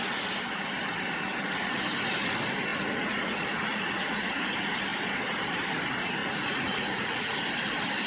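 Air-bubble fruit and vegetable washing machine running: a loud, steady rushing hiss of high-pressure air bubbling through the wash water.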